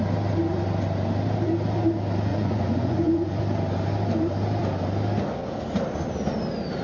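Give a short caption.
Big diesel tractor engines pulling flat out in a tug-of-war.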